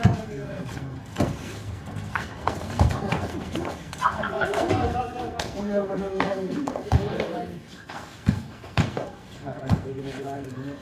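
Irregular thuds of a basketball and feet on a concrete court, mixed with players' shouting voices.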